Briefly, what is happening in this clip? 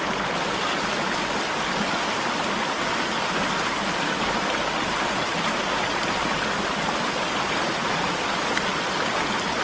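Small rocky mountain stream running over stones in a steady rush of water.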